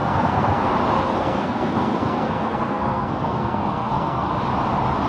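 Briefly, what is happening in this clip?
Steady highway traffic: tyre and engine noise of passing cars and trucks, among them a Peterbilt semi pulling double trailers, swelling and easing as vehicles go by.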